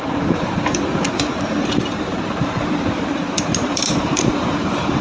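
Scattered metallic clicks and taps of an open-end spanner fitting onto and turning a bolt on a motorcycle engine, the loudest cluster about four seconds in.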